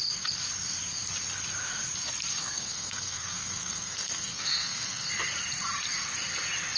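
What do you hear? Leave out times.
Outdoor ambience: a steady high-pitched insect drone, with short bird chirps scattered throughout and a few sharp clicks.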